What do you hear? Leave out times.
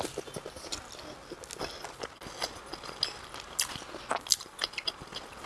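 Close-miked mouth sounds of a person chewing food, with many small irregular clicks and smacks.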